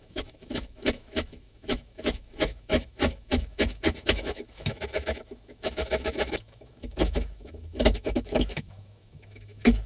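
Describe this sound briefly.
Chisel paring and scraping at the mouth of a beech wood plane body.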